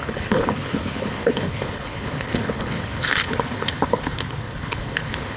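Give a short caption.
Kitchen knife cutting through onion and scallion held in the hand, with no cutting board.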